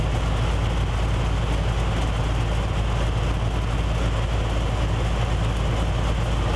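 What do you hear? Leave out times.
Loud, steady low hum of running machinery, unchanging throughout, with a couple of faint high clicks.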